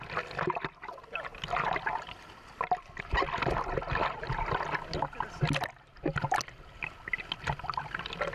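Surf water splashing and sloshing in irregular bursts around and against a waterproof camera held at the waterline, as small waves break over waders.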